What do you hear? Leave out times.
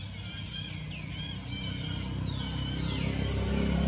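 Infant macaque crying in repeated short, high, falling squeals.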